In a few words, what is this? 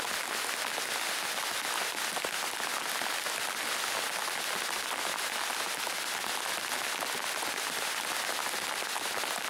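rain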